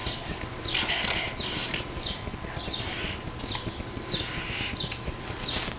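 Felt-tip marker squeaking and scratching on paper in a run of short strokes as figures are written, faint, with a louder stroke near the end.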